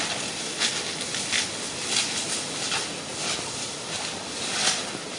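Footsteps swishing through tall dry grass and brush, a soft rustle about every three-quarters of a second.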